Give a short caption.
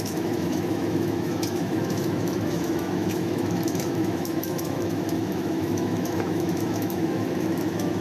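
Egg frying in black sesame oil in a wok, a steady sizzle full of fine crackles, with a spatula scraping and tapping the pan. A steady low hum runs underneath.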